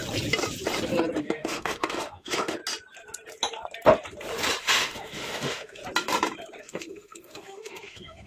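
A steel spoon scraping and clinking in an aluminium pan of thick curry masala as water is poured in from a steel tumbler and stirred, with one loud clank about three and a half seconds in. A metal lid is then set on the pan.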